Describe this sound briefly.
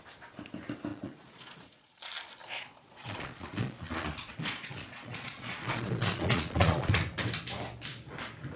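Lemon beagle panting as it plays, with the knocks and thuds of its paws and cabbages on a wooden floor and rug; a few sharp knocks stand out.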